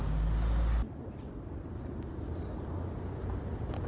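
City street traffic: a loud, low rumble of a passing vehicle for about the first second, cut off suddenly, then a quieter, steady traffic hum.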